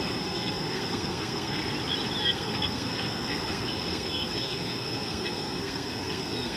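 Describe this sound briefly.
Riverside ambience: a steady high insect drone over a low even background rumble.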